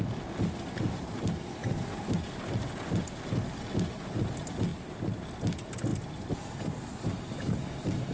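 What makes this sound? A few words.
car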